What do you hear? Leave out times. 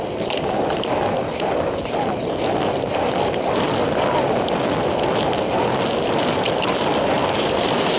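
Steady wind rushing over a helmet-mounted camera's microphone as a horse gallops cross-country.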